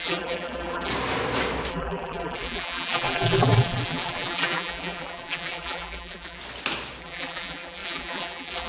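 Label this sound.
aluminium foil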